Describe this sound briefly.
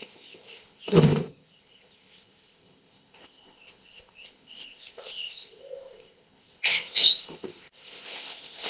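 Fresh radish bunches and their leafy tops rustling as they are handled, in a long crackly rustle. A couple of knocks come before it.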